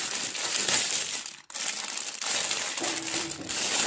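Clear plastic packaging crinkling and rustling as hands handle it and pull a new bag out of it, with a brief break a little before halfway.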